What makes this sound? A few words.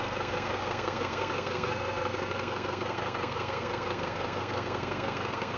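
forklift engine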